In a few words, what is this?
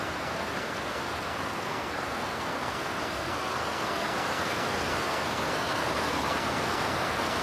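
noise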